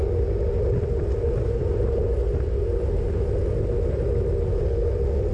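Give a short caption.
Steady, loud wind rumble on the microphone of a camera riding on a road bicycle at speed in a group, with a steady drone held at one pitch throughout.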